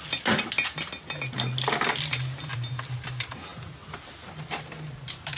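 Small metallic clicks and taps of a Phillips screwdriver and battery bolts as a motorcycle battery's terminals are screwed down, over a low hum.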